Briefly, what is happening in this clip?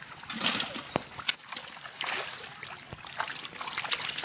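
Splashing and squelching in shallow pond mud and water as carp flop about and are handled, with a few sharp knocks.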